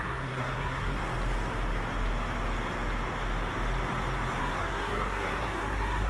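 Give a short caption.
Semi truck's diesel engine running at low speed, heard from inside the cab as the rig creeps forward.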